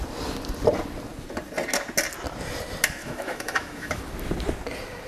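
Scattered light metallic clicks and taps of small steel parts being handled, as a trim ram pin and cotter pin are fitted on a sterndrive.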